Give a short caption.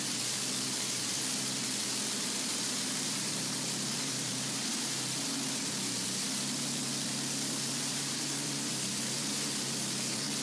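Rolls-Royce Merlin liquid-cooled V-12 aero engine on a test stand, running through open stub exhausts.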